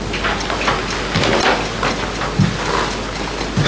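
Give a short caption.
A clock ticking steadily in a quiet room, with a few soft knocks as a door is opened and someone comes in.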